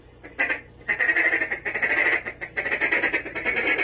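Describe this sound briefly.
Havoc Calls Villain duck call blown as a mallard hen routine: a couple of single quacks, a run of quacks, a fast rolling chatter of a feed call.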